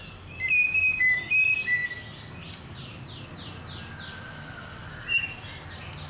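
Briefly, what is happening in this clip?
White-rumped shama singing: loud, varied phrases of sweeping whistles mixed with fast trills of repeated notes.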